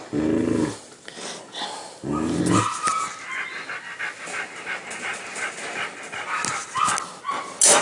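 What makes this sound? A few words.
dog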